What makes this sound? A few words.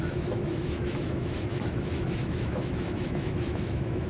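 rag rubbing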